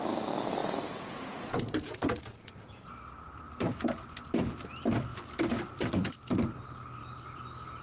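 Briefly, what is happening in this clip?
A pug's snoring breaths.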